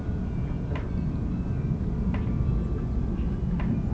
enkhuizen: marina - the city, the country & me: marina berth
carillon in the distance
the city, the country & me: july 27, 2012